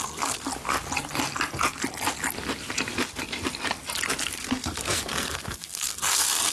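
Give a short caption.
Close-miked biting and chewing of crispy fried chicken with garlic sauce poured over it: a steady run of crisp crunches and crackles from the batter.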